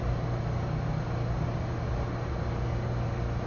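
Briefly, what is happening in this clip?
Steady low hum of an R160 subway car's onboard equipment while the car stands at the station. The pitch does not rise or fall, so the train is not under way.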